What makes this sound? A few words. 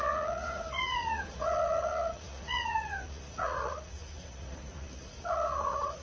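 cat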